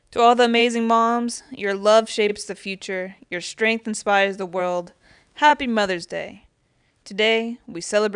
Speech > Solo speech
Inspirational Mother's Day Message – Uplifting and Proud
An uplifting and inspirational Mother’s Day voice-over, perfect for motivational videos, celebrations, and heartfelt thank-you messages. "To all the amazing moms — your love shapes the future, your strength inspires the world. Happy Mother’s Day. Today, we celebrate YOU!"